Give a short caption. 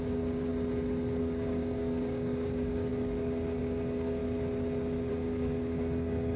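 Boeing 717-200's rear-mounted Rolls-Royce BR715 turbofan at climb power after takeoff, heard inside the cabin right beside the engine: a loud, steady jet roar with a constant droning hum.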